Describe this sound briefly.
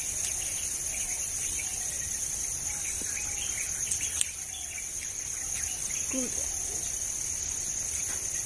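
Steady, high-pitched chorus of insects, heard as two continuous high tones.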